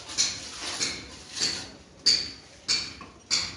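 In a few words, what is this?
bricklaying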